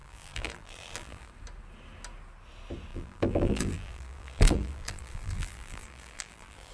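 A door being opened by its knob and stepped through: a few light clicks of the knob and latch, a rustle as a sheer curtain is brushed aside about three seconds in, then a sharp knock of the door about a second later, the loudest sound.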